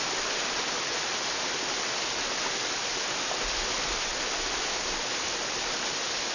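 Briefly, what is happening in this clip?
A waterfall running full, its water pouring and splashing in a steady rush.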